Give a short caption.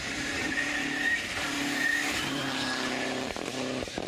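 Lancia Delta Integrale rally car's turbocharged four-cylinder engine being driven hard. Its note climbs and drops repeatedly as it shifts through the gears.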